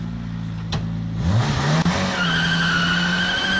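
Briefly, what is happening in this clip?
Car engine running at low revs.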